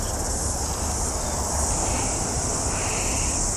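Steady high-pitched insect chorus, with a single light click about a third of half a second in as a golf club strikes the ball on a short chip.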